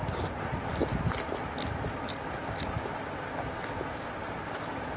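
Eating by hand: scattered soft mouth clicks and smacks of chewing, and fingers mixing rice with curry on a steel plate, over a steady low background rumble.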